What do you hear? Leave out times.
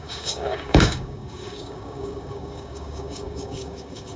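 Garlic powder shaker being handled and shaken over raw chicken.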